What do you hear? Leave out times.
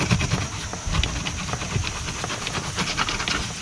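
Irregular plastic clicks, taps and rustling as a hand handles the cabin air filter cover on the blower housing behind the glove box of a 1995 Acura Legend.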